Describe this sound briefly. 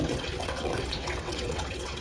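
Bathtub spout running steadily, its stream splashing into shallow water in the tub as it fills.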